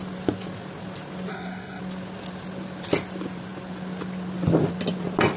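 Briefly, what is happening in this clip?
A metal spoon clinking against a ceramic plate and a small glass bowl while sambal is served and eaten, in scattered sharp clinks.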